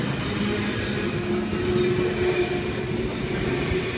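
Sydney Trains K-set double-deck electric train pulling out and passing close by: a steady rumble of wheels and running gear with a low hum, and a couple of brief high hisses partway through.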